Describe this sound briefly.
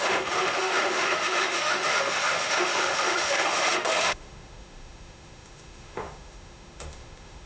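Cooking sounds at a stainless steel pot.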